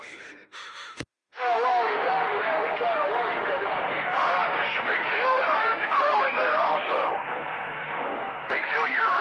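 CB radio receiving a distant skip signal on channel 28: a man crowing like a rooster over the air, heard through the receiver with wavering, garbled voice sound. It starts about one and a half seconds in, after a click and a brief dropout as the set switches from transmit to receive.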